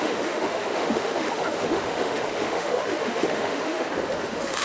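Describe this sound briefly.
Shallow river rushing steadily over rocks.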